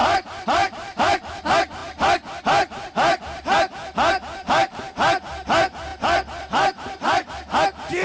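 Men chanting zikr in unison over microphones, short rhythmic shouted syllables about two a second, with the crowd joining in. Near the end the chant breaks into longer, drawn-out called phrases.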